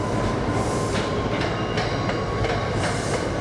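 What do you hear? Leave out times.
Passenger trains running through the station. An NJ Transit diesel-hauled train makes a steady loud rumble, with sharp clicks of wheels over rail joints and a slowly rising whine.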